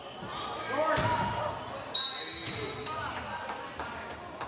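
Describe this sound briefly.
Basketball being dribbled and bouncing on a hardwood gym floor, with players and spectators calling out in a large, echoing gym.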